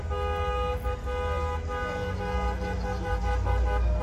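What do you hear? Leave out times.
Vehicle horn honking in rapid repeated blasts, almost without pause, over a deep low rumble of engines.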